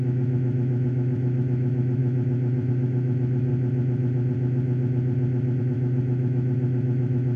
Quiet Car Motor
The sound of a newer car in idle